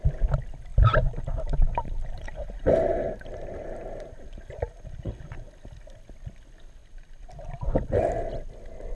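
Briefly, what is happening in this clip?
Water sloshing and gurgling around a camera held at and just below the surface, muffled by the water. Several louder surges of splashing come through it.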